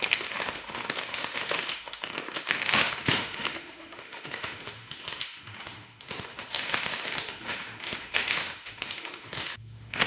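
Plastic wrapper of a KitKat party pack crinkling and tearing as it is pulled open by hand. The crackling comes in two busy stretches with a quieter spell between.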